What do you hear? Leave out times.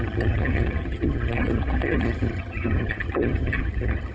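Wind rumbling on the microphone of a camera mounted on a boat, with water rushing and splashing against the hull in choppy water in uneven surges.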